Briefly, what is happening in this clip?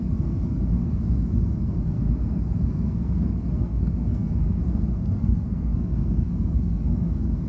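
Steady low cabin noise of a Boeing 737-200 in flight on approach with flaps extended: the hum of its Pratt & Whitney JT8D turbofans mixed with airflow, heard from a window seat.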